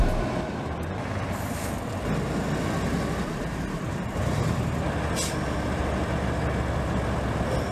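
Heavy diesel truck engines running with a steady low rumble as a mobile crane is moved onto a low-loader trailer, with a short air-brake hiss about five and a half seconds in.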